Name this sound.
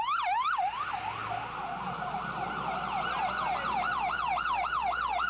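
ambulance siren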